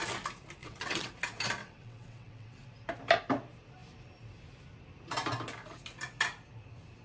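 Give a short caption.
Dishes and kitchen utensils clinking and clattering as they are lifted out of a wire dish-drying rack: wooden chopsticks and spoons, a wooden cutting board, a bowl and a glass lid knocking against the rack and each other.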